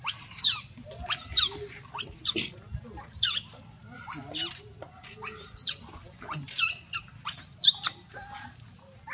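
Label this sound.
monkey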